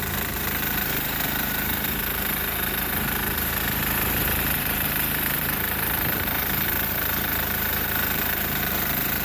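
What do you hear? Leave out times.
Single-cylinder diesel engine of a repowered Sears Suburban garden tractor running steadily under load, pushing the tractor through deep, drifted snow.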